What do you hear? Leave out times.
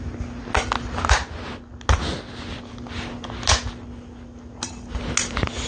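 Plastic snap clips along the edge of an Onkyo remote control's case popping loose as a plastic squeegee pries the shell apart: about twenty sharp clicks at irregular intervals, with plastic scraping and handling noise between them.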